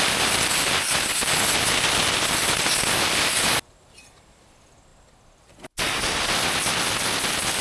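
Steady rushing noise with no distinct knocks or tones. It cuts off abruptly about three and a half seconds in and comes back just as abruptly about two seconds later.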